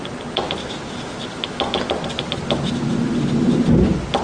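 Soft pastel stick tapping on textured paper: quick, irregular light taps as green dots are dabbed on, with a soft swirling rub and a dull thump about four seconds in.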